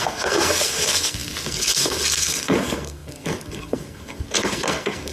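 Cardboard and plastic packaging rustling, with a few scattered light knocks, as a tumbler is handled and taken out of its box.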